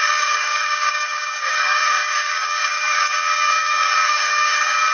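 Small metal lathe running at a steady speed as its cutting tool turns down a small metal part: a steady high whine over a hiss.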